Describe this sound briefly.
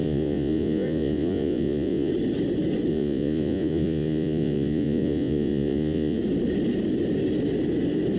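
A train passing close by with a steady, loud rumble that lasts the whole stretch.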